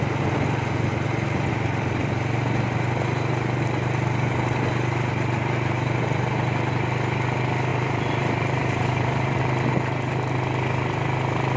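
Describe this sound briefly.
Small motorcycle engine running steadily while riding along a road, with wind and road noise.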